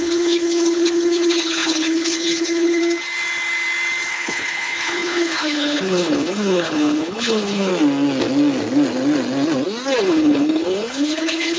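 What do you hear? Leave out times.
Handheld electric trim router running while routing a groove in a wooden strip.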